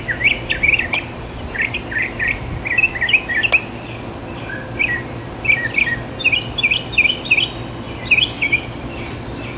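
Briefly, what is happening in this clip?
Small songbird singing.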